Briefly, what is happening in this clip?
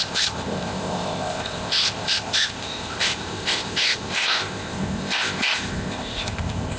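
Cordless drill running under load as it drives into a wooden branch perch.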